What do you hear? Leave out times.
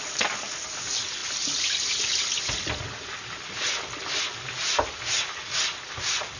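Tap water running into a stainless-steel kitchen sink.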